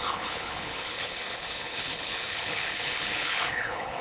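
A long draw on the Immortalizer rebuildable dripping atomizer, its single coil wicked with cotton: a steady hiss of air and vapour pulled through the firing coil, lasting about three seconds and stopping just before the end.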